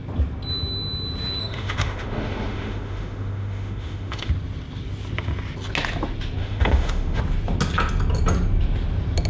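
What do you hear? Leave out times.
Water poured from a saucepan into a paper cup of instant wontons.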